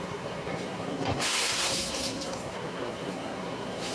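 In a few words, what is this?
water tap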